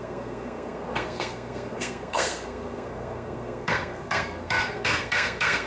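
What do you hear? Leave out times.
A hammer strikes the handle of a screwdriver set in the eye of a whole coconut, driving it in to open the hole wider. A few light taps come first.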